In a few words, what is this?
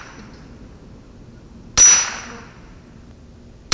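rifle gunshot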